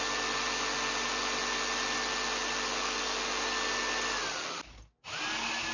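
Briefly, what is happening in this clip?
Corded electric jigsaw cutting through a C4 Corvette's removable roof panel. The motor spins up to a steady whine, stops and restarts several times.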